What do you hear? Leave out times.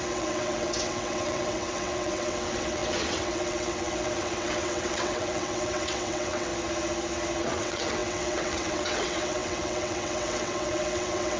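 Electric stand mixer running steadily at a set speed, beating pound-cake batter of creamed butter, sugar and eggs: an even motor hum. A few short, light clicks and knocks from utensils on the counter sound over it.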